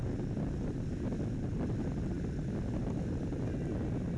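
Inflatable motorboat's engine running steadily under way, mixed with wind noise on the microphone.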